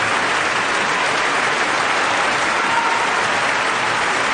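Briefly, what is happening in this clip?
Large concert-hall audience applauding: a dense, steady clapping that holds an even level throughout.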